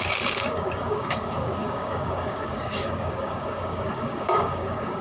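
Kitchen handling noise: a brief rustle at the start, a couple of faint clicks, then one sharp clink with a short ring about four and a half seconds in, over a steady hum.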